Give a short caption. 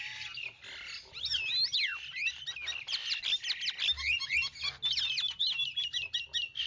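Javan mynas (jalak kebo) calling noisily, a lure recording: an unbroken chatter of harsh squawks, clicks and quick whistles.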